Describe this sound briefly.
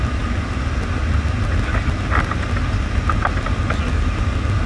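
Steady flight-deck noise of a Boeing 747 in descent.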